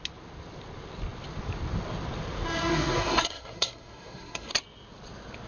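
A horn toots once, a steady tone of under a second about two and a half seconds in, over a low rumble like distant traffic. A few sharp clicks are heard as well.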